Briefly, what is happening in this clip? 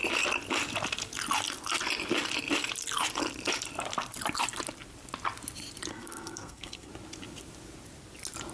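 Close-miked chewing and wet mouth clicks of someone eating sauce-covered seafood boil, king crab and shrimp.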